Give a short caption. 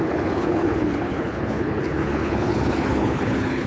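Motor yacht's engines running as it moves slowly along the canal below.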